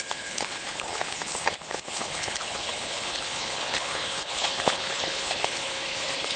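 Rain falling steadily, with scattered sharp ticks of drops close to the microphone.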